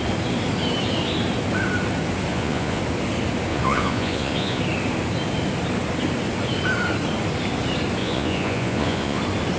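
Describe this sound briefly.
Bird calls over a steady rushing noise. Many short, high chirps are scattered throughout, and a few brief, lower single calls come now and then from the flamingo flock and small birds around the pond.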